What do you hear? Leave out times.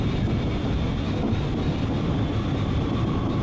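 Seibu 2000 series electric commuter train running at speed, heard from on board: a steady rumble and clatter of wheels on rail under a high whine.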